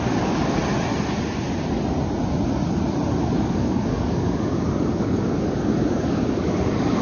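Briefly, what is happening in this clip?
Ocean surf breaking and washing up over the sand: a steady low rush.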